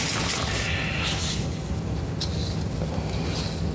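Hand mixing perlite into potting soil: a brief gritty rustle at the start, then mostly quiet with a few faint light scratches.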